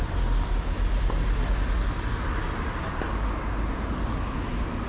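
Steady low rumble with a few sharp racket-on-ball hits of a tennis rally, the clearest about three seconds in.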